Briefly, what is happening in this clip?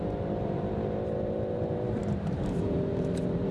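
Peugeot 308 GT's 1.6-litre turbocharged four-cylinder engine at full throttle, heard from inside the cabin. The revs climb steadily, and the pitch drops at each upshift of the six-speed manual gearbox.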